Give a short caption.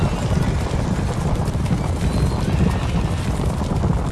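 A herd of horses running: a continuous dense rumble of many hooves.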